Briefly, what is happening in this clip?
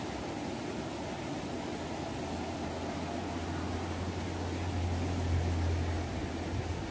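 Shallow river water flowing steadily over a concrete weir, an even rushing hiss.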